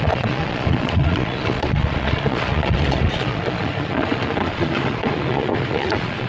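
Handling noise from a camera being adjusted against a riding jacket: irregular clicks, knocks and rubbing over a steady background hiss.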